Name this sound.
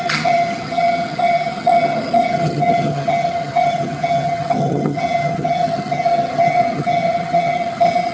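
level crossing bell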